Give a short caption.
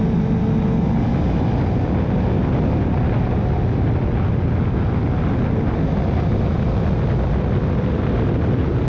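Motorcycle on the move, heard from a camera mounted on the bike: a steady, loud rush of wind and road noise over the engine's drone.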